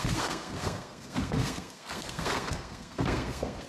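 Cardboard packaging being torn and pulled off crated parts: a series of irregular rips, rustles and thumps of cardboard, the loudest about three seconds in.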